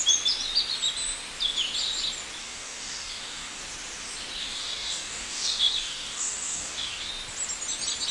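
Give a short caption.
Birdsong: several small birds chirping and twittering continuously and overlapping, with short high chirps and trills over a faint background hiss.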